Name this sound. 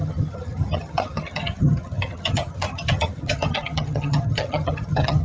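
keyboard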